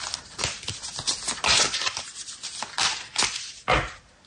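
A deck of oracle cards being shuffled and handled by hand: a string of short papery flicks and rustles, the sharpest about one and a half and three seconds in, stopping about four seconds in.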